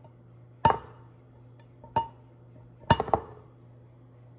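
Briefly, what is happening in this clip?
Kitchen utensils clinking against dishes.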